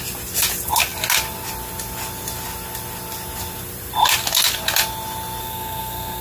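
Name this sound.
cassette player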